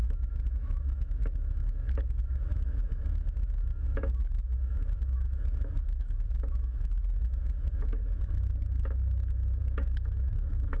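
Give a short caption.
Jeep driving slowly over a rocky trail: a steady low engine rumble with occasional sharp knocks.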